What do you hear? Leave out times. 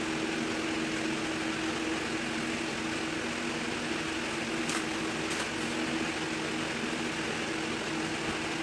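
Steady machine hum: two low tones over an even hiss.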